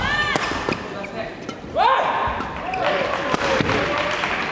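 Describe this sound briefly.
Badminton being played in a large sports hall: sharp racket strokes on the shuttlecock and shoes squeaking on the court floor, mixed with voices in the hall.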